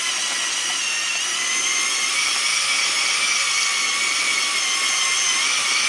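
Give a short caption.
LEGO Technic 42129 Mercedes-Benz Zetros trial truck driving, its electric motors and gear train whining steadily with the pitch wavering up and down as the load changes.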